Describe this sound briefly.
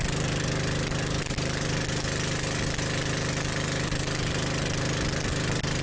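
Small 6.5 HP boat engine running steadily under load, pushing a wooden skiff along at speed.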